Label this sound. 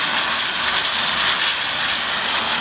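water spray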